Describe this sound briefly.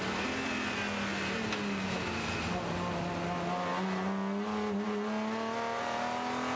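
BMW M3 race car's engine, heard from inside the cabin, revving up under acceleration and dropping back as it slows, over and over through the lap.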